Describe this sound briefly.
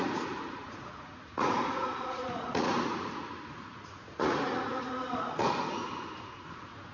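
Tennis ball strikes off a Wilson Pro Staff 97 v13 racquet, together with ball bounces on a hard court, ringing through a large hall.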